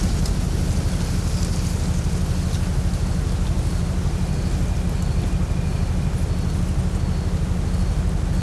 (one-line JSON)
{"title": "stromboli, ginostra, solar power station - autunm evening", "date": "2009-11-04 16:39:00", "description": "autunm evening, ginostra, stromboli. hum of a solar power station, wind.", "latitude": "38.79", "longitude": "15.19", "altitude": "137", "timezone": "Europe/Rome"}